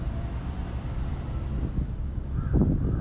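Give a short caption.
A crow cawing four short times in quick succession, over a steady low outdoor rumble, with a low thump at the first caw.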